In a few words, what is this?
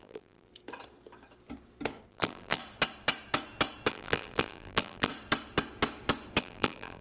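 hammer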